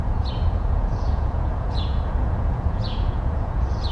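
A bird chirping outdoors: short high chirps that each slide down in pitch, about one a second, over a steady low rumble.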